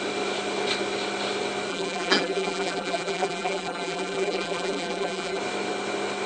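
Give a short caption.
Steady electrical hum in a kitchen.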